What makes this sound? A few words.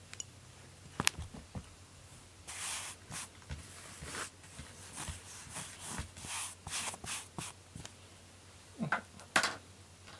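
grooming brush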